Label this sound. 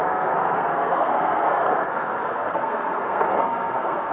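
train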